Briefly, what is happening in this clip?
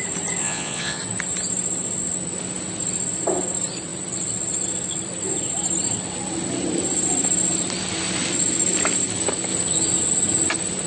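Insects keep up a steady high-pitched whine in the waterside vegetation.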